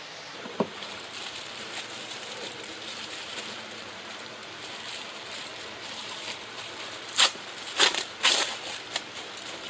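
Clear plastic packaging crinkling and crackling as a t-shirt sealed in it is lifted and handled, with a few loud crackles about seven to eight seconds in, over a steady hiss.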